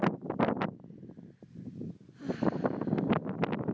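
Strong wind buffeting a phone's microphone in irregular gusts, with a brief lull about halfway through.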